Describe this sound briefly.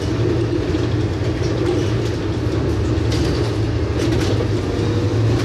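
Diesel bus running under way, heard from inside at the front by the doors.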